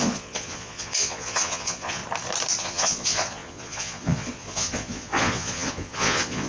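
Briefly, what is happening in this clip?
Gallon zip-top plastic bag crinkling and crackling as the flour, yeast and water dough inside is squeezed and kneaded by hand, coming in uneven swells.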